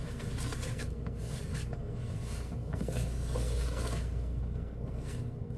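Hand mixing a moist Parmesan breadcrumb topping in a plastic bowl: irregular soft rustling and scraping strokes, with one sharp click about three seconds in, over a steady low hum.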